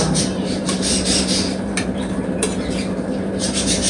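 Metal spoon clinking and scraping against a stainless steel stockpot as soup is stirred, with one sharper clink near the end. A steady low hum runs underneath.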